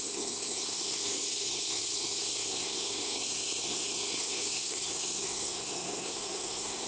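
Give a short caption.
A chorus of insects.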